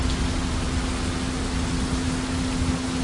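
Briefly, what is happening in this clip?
Heavy rain falling steadily, with a steady low hum running under it.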